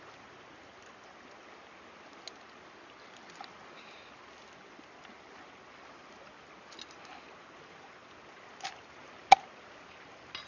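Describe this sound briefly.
Crabs being cleaned by hand.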